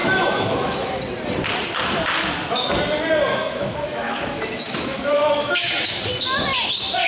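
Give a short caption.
Basketball game play in a gym: a ball bouncing on the hardwood court with repeated knocks, under the scattered calls of players and spectators in a large, reverberant hall.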